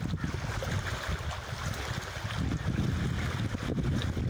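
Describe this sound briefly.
Wind buffeting the microphone in a low, gusty rumble, over small waves lapping and splashing against the rocks at the water's edge.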